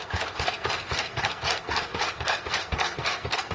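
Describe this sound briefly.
1929 Lister A single-cylinder stationary engine running on TVO (tractor vaporising oil) at a steady, rapid, even beat. It is driving a belt-driven power hacksaw, which works alongside it.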